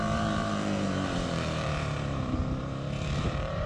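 Scott Flying Squirrel vintage motorcycles, two-stroke twins, running as they ride away from the start. The engine note drops over the first couple of seconds, then climbs again from about two and a half seconds in.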